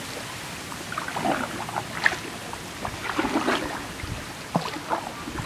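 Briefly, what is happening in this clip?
Water lapping around a patched wooden canoe moving along a river, with scattered small splashes and drips.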